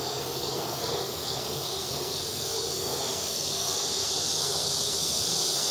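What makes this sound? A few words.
cicada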